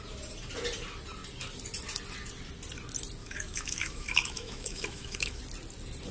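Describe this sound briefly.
A thin stream of water pours into a small clay pot, a quick patter of drips and splashes.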